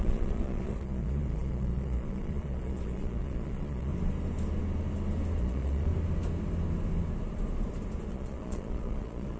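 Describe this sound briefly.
A coach's engine and road noise drone steadily inside the cabin while under way.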